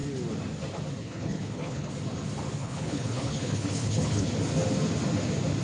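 Passenger train running on the rails, heard from inside the carriage: a steady low running noise of wheels and carriage that grows slightly louder over the few seconds.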